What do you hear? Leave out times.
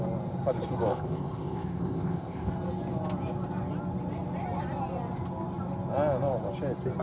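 Steady hum of an airliner cabin's air system with two held tones, under the chatter of boarding passengers.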